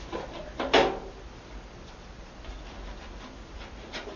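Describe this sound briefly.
Small wooden knocks, clicks and scrapes as the little doors of a wooden household Shinto shrine (kamidana) are handled and pushed shut.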